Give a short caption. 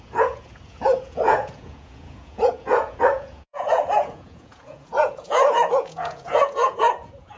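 Dogs barking repeatedly in quick runs of short, sharp barks.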